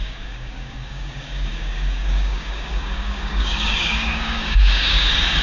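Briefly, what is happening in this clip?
Go-kart driven at speed, heard from onboard.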